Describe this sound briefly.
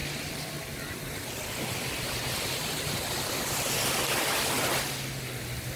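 Small waves breaking and washing up on a sandy beach, the surf swelling in about four louder surges, with wind buffeting the microphone and a faint steady low hum underneath.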